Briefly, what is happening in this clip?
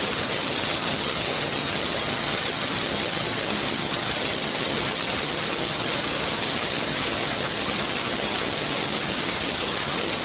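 Water pouring over a low-head dam spillway: a steady, unbroken rush of falling water, loud enough to drown out a voice.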